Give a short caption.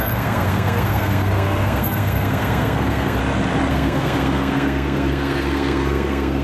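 Dense city road traffic: cars and large trucks running in slow traffic, a steady noise with the low hum of big engines underneath.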